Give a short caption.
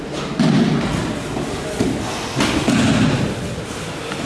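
Aikido students' bodies landing on tatami mats in breakfalls: four heavy thuds.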